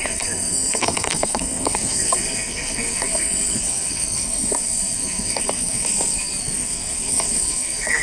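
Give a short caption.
Outdoor ambience: a steady high-pitched insect drone.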